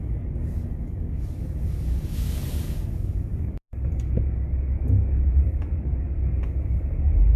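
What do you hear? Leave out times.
Low steady rumble of tyres and road noise heard from inside a quiet electric car moving through city traffic.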